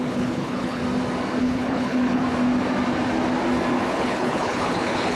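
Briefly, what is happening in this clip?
Berlin U-Bahn train pulling out of an underground station, its wheels and traction motors rumbling along the platform.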